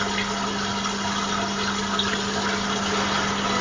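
Spring water trickling steadily into a stone-walled spring basin, faint, with a low steady hum underneath.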